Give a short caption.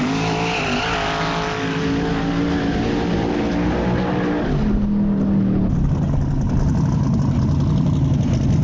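Twin-turbo Chevy Nova drag car making a pass down the road.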